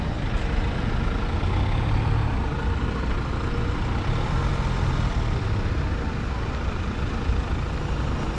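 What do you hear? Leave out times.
City street traffic: motor vehicles, among them a heavy vehicle such as a bus or truck, running past as a steady low noise.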